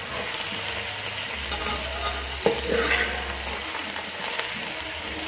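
Sliced potatoes frying with a steady sizzle in a metal pot while a metal spoon slowly turns them, the spoon clinking sharply against the pot twice.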